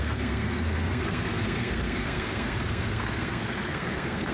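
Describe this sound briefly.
Heavy rain pouring steadily onto a flooded road and pavement, a continuous hiss of drops hitting standing water.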